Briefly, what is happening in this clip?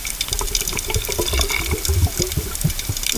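Underwater ambience picked up by a camera in its waterproof housing: a steady faint crackle of small clicks.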